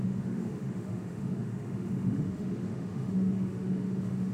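Steady low hum of a commercial kitchen's extraction canopy fan, swelling and easing slightly.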